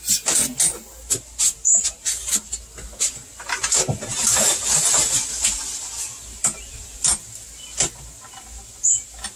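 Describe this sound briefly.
Irregular clicks, taps and light knocks of metal parts being handled as the handlebar of a Snapper self-propelled walk-behind mower is fitted.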